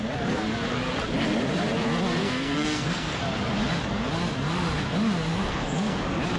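Dirt bikes racing off-road: a motor's pitch rises and falls over and over with the throttle, over a steady rush of riding noise.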